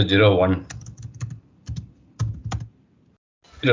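Computer keyboard keystrokes, a handful of short, sharp taps over about two seconds as digits are typed into a spreadsheet cell, between bits of speech at the start and near the end.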